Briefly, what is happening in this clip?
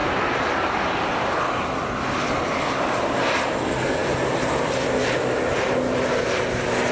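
Airliner engines running loud and continuous.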